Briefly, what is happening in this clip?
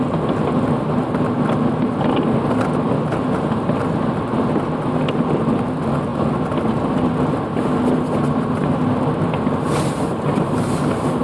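Steady tyre and road noise with engine hum inside a moving car's cabin on a wet, snowy road.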